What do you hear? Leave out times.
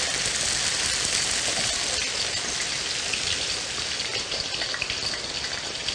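Zucchini slices frying in oil in a stainless steel pan: a steady sizzle.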